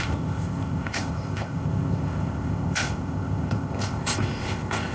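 A few scattered sharp clicks over a faint, steady low hum, the loudest click about three seconds in.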